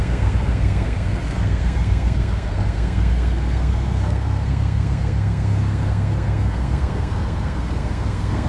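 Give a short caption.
Diesel engines of a passenger ferry running close by as it manoeuvres at the dock: a steady low rumble that swells and eases now and then, with a murmur of voices over it.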